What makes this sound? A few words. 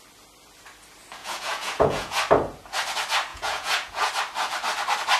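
canvas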